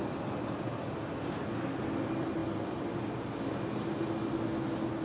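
Steady din of glass-bottle factory machinery running, a dense mechanical noise with a constant low hum through it.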